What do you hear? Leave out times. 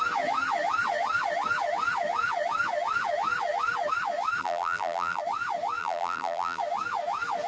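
Police vehicle siren wailing in a fast yelp.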